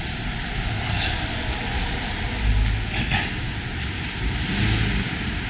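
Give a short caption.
Street traffic.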